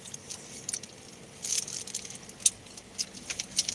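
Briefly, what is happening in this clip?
Car cabin noise while driving: a steady low hum with many scattered sharp clicks and crackles.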